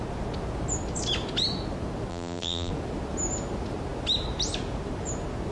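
Common kingfisher giving a series of short, high-pitched calls in several clusters from about half a second in: quick downward-sweeping notes, some levelling off into a brief whistle.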